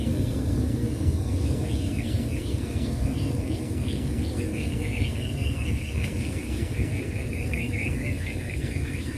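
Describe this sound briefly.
Outdoor ambience.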